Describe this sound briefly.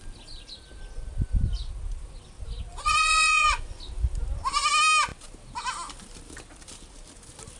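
Goats bleating.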